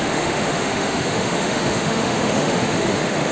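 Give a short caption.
Surf from a rough sea breaking and washing up a sandy beach: a steady rush of water noise.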